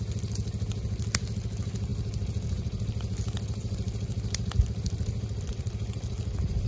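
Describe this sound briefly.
Low fire burning through dry leaf litter, crackling and ticking with a few sharper pops, over a steady low rumble.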